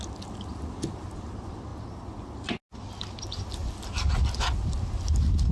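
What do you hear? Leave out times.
Raw chicken thighs being skinned by hand: wet squelching and tearing of skin pulled from the meat, with scattered clicks and low bumps.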